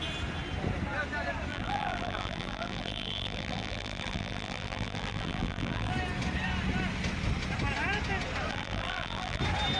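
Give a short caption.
Several men talking at once, a continuous crowd chatter, over the steady low hum of a heavy diesel engine running.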